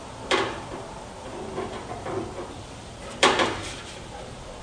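Two sharp knocks about three seconds apart, with faint rattling and handling noises between, as a sheet-metal patch panel is held and shifted against the steel body of an International Scout II.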